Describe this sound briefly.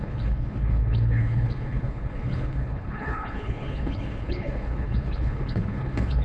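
Poultry-yard sound: chickens clucking now and then with short bird calls and scattered clicks, over a steady low hum.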